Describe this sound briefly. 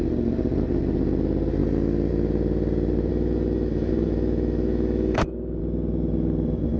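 Sport motorcycle engine running at low revs while the bike rolls slowly.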